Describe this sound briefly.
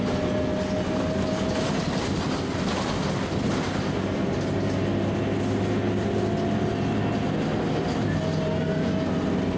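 Scania K230UB city bus heard from inside the cabin: the rear-mounted diesel engine and driveline running under way.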